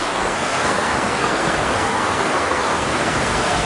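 Steady, even hiss of ocean surf washing on a beach, fairly faint and with no single wave standing out.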